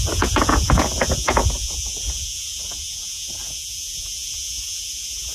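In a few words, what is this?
insects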